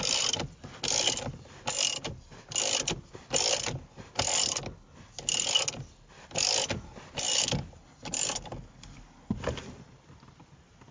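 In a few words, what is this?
ratchet wrench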